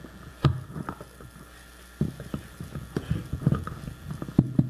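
Scattered knocks, thumps and shuffles of chairs and footsteps as a roomful of people sit back down, with a quieter lull about a second in.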